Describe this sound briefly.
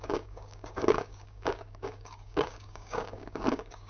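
Crushed ice being bitten and chewed.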